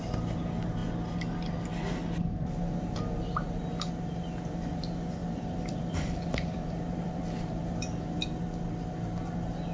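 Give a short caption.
A silicone spatula stirring a thin milk and yeast mixture in a glass bowl: liquid swishing with scattered light clicks and taps against the glass, over a steady low hum.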